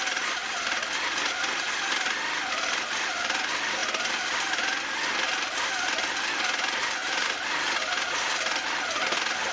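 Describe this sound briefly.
Handi Quilter longarm quilting machine stitching: a steady, fast clatter of the needle mechanism as it is guided over the quilt.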